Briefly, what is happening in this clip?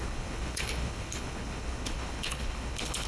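Typing on a computer keyboard: a run of faint, irregularly spaced keystrokes.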